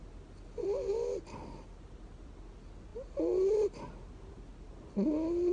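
Sleeping bulldog puppy making whiny, pitched snoring sounds, three in a row about two seconds apart, each under a second long.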